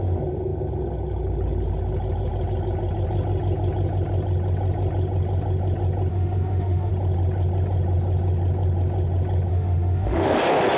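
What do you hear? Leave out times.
2010 Camaro SS 6.2-litre V8 with long-tube headers, high-flow cats, resonators deleted and Flowmaster mufflers.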